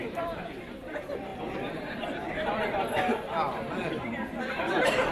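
Murmur of several people talking at once, overlapping voices with no single speaker standing out, growing louder in the second half.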